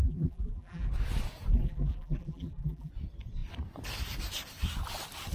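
Wind buffeting and rubbing on a body-worn camera microphone, an irregular low rumble, with a faint hiss coming in about four seconds in.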